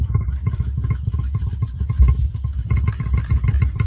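Steel wool being scrubbed over a panel coated in pouring medium to knock back its gloss, heard as a low, uneven rubbing rumble.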